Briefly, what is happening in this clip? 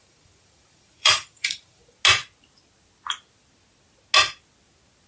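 A metal spoon knocking against the side of a pot while stirring soup.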